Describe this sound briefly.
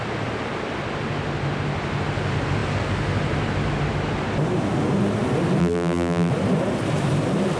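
Ocean surf breaking and washing up a beach, a steady roar of waves.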